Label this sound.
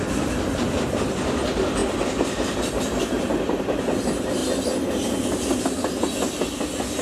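freight train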